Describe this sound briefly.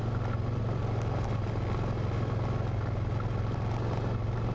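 ATV engine running at a steady trail-riding pace on a dirt track, with a few faint clicks along the way.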